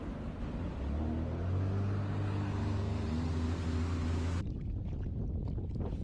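Sea-Doo jet ski engine running under way, with heavy wind on the microphone. About a second in the engine note rises, then holds steady. About two-thirds of the way through, the engine and rush stop abruptly, leaving lighter, gusty wind noise.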